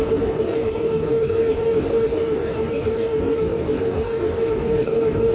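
Class 455 electric multiple unit heard from inside the passenger saloon: a steady traction motor whine over wheel and track rumble. The whine holds one pitch, then starts to fall at the very end as the train slows.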